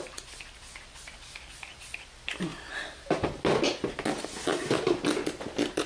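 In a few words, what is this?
makeup items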